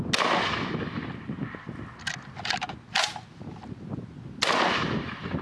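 Two shots from a UTAS XTR-12 12-gauge box-magazine shotgun, about four seconds apart, each with a ringing tail, and a few short sharp clacks between them. It is being fed light loads, which the shooter says don't reliably cycle its action.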